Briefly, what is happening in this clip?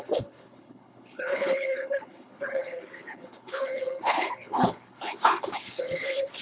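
A box cutter slicing the packing tape along the seams of a cardboard case while the tape and flaps are pulled and scraped.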